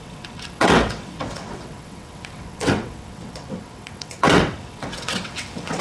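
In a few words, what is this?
door lock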